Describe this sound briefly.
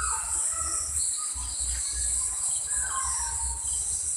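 Evening insect chorus of crickets and other insects: a steady, high-pitched trill with rows of quick repeated chirps just below it, and scattered short calls at a lower pitch throughout.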